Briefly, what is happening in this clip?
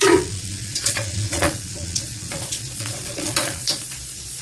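Scattered light clicks and taps of a spatula against a frying pan full of dried anchovies as they are stirred.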